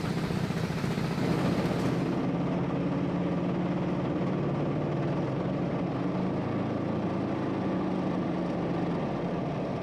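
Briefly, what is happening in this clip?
Twin Honda-clone single-cylinder engines on a go-kart, coupled to a five-speed ATV transmission, running together and sounding something like an inline twin.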